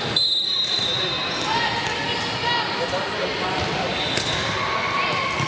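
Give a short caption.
Many overlapping voices chattering in a large, echoing gymnasium.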